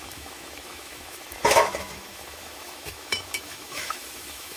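Thekua deep-frying in oil in an iron kadhai, the oil sizzling steadily. A perforated metal frying spoon knocks against the pan once loudly a little under two seconds in, then clinks lightly a few more times.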